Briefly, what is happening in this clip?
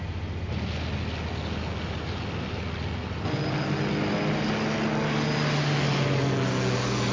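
Several propeller-driven WWII fighter planes' engines droning in flight.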